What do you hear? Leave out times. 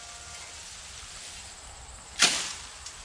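A hand scythe's blade swishing through dense, tall weeds.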